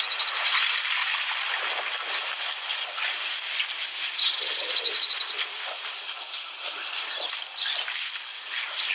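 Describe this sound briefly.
Forest-soundscape demo clip played through the Samsung Galaxy S9's AKG stereo speakers: birds chirping and insect-like buzzing, with many small clicks and rattles. The sound is thin, with no bass.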